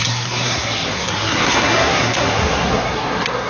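A vehicle passing on the street, its noise swelling to a peak about one and a half seconds in and then fading, over a low steady hum.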